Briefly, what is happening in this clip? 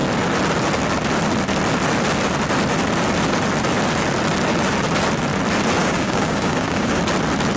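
A daytime fireworks barrage of firecrackers going off in rapid, unbroken succession, so fast that the bangs run together into a steady loud rattle.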